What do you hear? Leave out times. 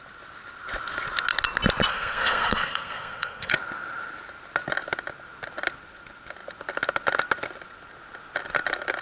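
Mountain bike rolling along a paved road, heard from its handlebars: irregular clicks, knocks and rattles over the road surface, with several swells of wind and road noise.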